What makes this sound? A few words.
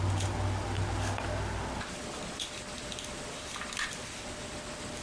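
handling noise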